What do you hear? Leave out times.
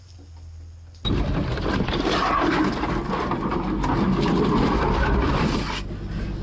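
Jeep Gladiator's 3.0 L EcoDiesel V6 crawling a rough, tight wooded trail.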